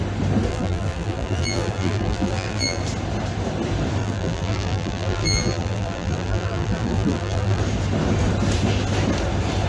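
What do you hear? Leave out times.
ER9p electric multiple unit heard from inside the passenger car while running at speed: a steady rumble of wheels on rails with a constant low hum. A few short, high squeaks stand out over it.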